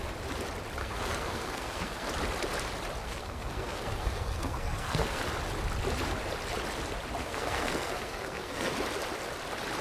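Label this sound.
water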